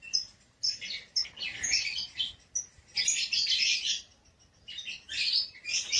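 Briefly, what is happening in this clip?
Lovebirds chattering: a few short high chirps.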